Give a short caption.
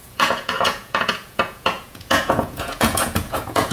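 Screwdriver backing small steel screws out of an aluminium module cover.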